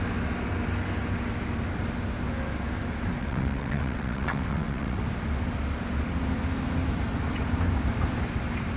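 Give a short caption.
Volvo EC330BLC excavator's diesel engine running steadily as it works its hydraulics to load a dump truck.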